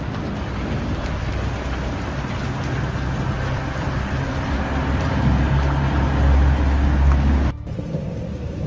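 Small hail falling hard on a van roof and the pavement, a dense, even patter, with a low rumble building under it. About eight seconds in it cuts off abruptly to a quieter, duller rain.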